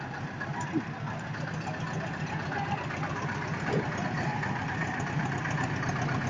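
Engine of a road-going toy train running steadily as it pulls its carriages off on a ride, growing louder as it draws nearer.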